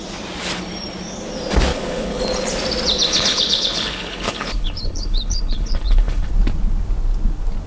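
Outdoor forest ambience with a bird calling in a quick high trill, and one sharp click about two seconds in. Just before the midpoint the sound changes to a low steady rumble with scattered clicks and short bird chirps.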